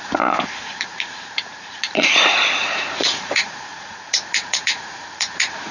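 Small, sharp clicks from a handheld laser pointer pen being handled and switched on, about eight of them over the last three seconds, with a soft rustle of handling about two seconds in.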